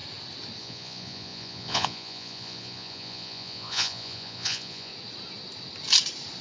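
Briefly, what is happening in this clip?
Sharp slaps of hands on rifles in a marine silent drill team's rifle drill.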